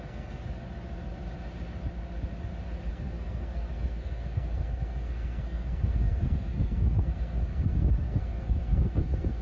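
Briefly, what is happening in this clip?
Harsco rail-grinding train rolling slowly past, its diesel engines running with a steady low hum.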